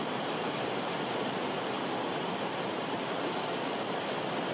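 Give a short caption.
River water rushing steadily: a continuous, even wash of flowing water.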